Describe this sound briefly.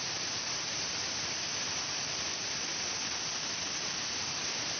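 Water spilling over a reservoir's overflow edge and splashing onto rocks below: a strong, steady rush with no let-up.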